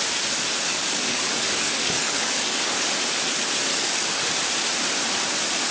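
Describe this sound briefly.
Heavy wind-driven rain in a severe storm, a loud steady noise.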